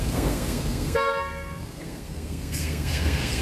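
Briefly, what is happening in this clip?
High-pressure washer lance spraying water onto a car body: a steady hiss over the low hum of the washer pump.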